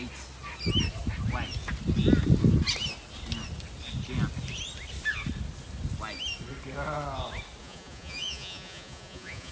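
Outdoor ambience of small birds chirping repeatedly, with a loud low rumble on the microphone from about a half to two and a half seconds in and a single honking animal call about six and a half seconds in.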